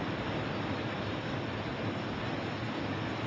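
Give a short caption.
A steady rushing noise, even and unchanging, with no pitch or rhythm to it.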